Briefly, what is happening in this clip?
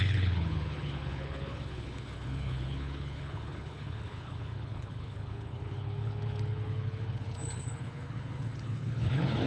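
A car's V8 running low as the car pulls away.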